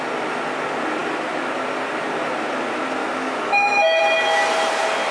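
Mitsubishi rope-traction passenger elevator car travelling upward with a steady hum of ride noise. About three and a half seconds in, its arrival chime rings two descending tones, signalling that the car is reaching its floor.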